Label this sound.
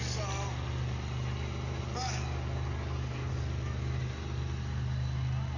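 monster truck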